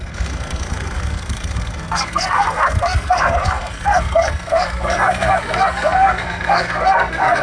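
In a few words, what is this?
dog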